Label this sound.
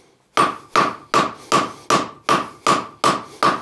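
hammer on anvil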